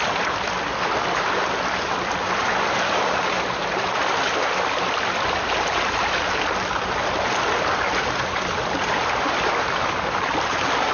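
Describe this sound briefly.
Rushing, splashing water that swells and eases in waves, with a faint steady low hum underneath.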